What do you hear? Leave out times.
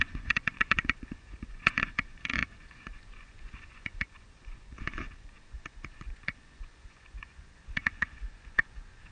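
Handling noise from a spinning rod and reel being picked up and held: scattered clicks, rustles and knocks in several short clusters, with a low rumble early on. A faint steady high-pitched drone runs underneath.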